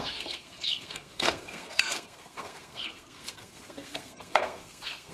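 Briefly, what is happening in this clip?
A flock of sheep bleating.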